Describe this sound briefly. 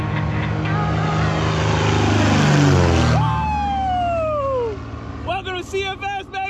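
Small propeller plane passing low overhead.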